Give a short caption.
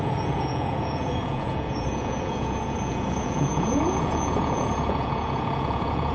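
Caterpillar C9 diesel engine of an articulated city bus, heard from the rear seats inside the cabin.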